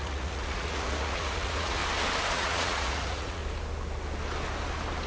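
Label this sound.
waves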